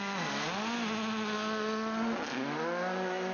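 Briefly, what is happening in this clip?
Rally car engines revving hard.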